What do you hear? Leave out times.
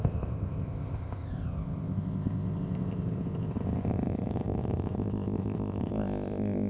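Triumph Street Triple's three-cylinder engine heard from the rider's seat while filtering through traffic.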